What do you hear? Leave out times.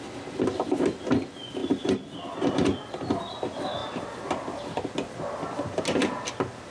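Hand screwdriver backing screws out of a boat console's glove box panel: irregular clicks, scrapes and small knocks of the tool, screws and panel.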